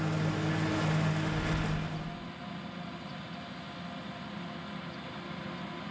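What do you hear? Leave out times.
John Deere 4455 tractor's 466 cubic inch six-cylinder diesel working under load, driving a 3975 forage harvester chopping standing corn: a loud, steady machine drone.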